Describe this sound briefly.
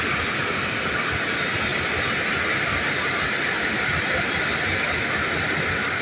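Floodwater overflowing a dam's spillway wall and rushing down in a white cascade, making a steady, very loud rushing.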